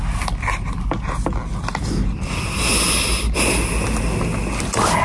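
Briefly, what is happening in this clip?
Crayons clicking and rustling in their box as fingers dig through it and pull them out.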